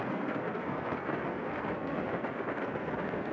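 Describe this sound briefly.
Steady rush of wind over the microphone of a camera on a track bike riding at about 28 mph, mixed with rolling noise from tyres on the wooden velodrome boards.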